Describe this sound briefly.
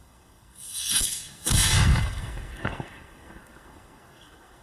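3-inch cylinder firework shell going off in the sky.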